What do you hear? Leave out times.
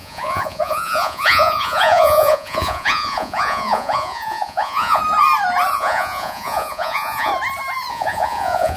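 Four-week-old Rottweiler puppies whining and yelping together, many short high-pitched cries that rise and fall and overlap one another.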